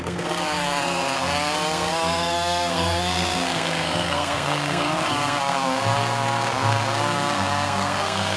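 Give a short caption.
Husqvarna 555 two-stroke chainsaw running at full throttle while cutting through a thick log, its engine pitch wavering up and down as the chain works under load in the wood.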